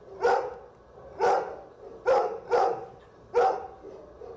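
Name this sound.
dog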